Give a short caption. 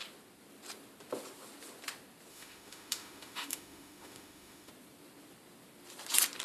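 Paper and foil wrappers crinkling and rustling as they are handled, with small clicks and taps, coming in irregular spurts with short quiet gaps.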